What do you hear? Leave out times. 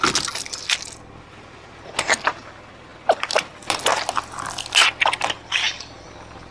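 A car tyre rolling over plastic toys and squeeze bottles and crushing them: about four bursts of cracking, crunching plastic with sharp snaps, separated by short pauses.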